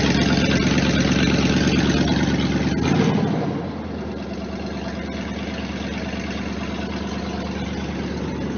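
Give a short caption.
Toyota Tundra engine running through an exhaust that is cut open where the catalytic converters were sawn out by thieves, so it sounds loud and raw.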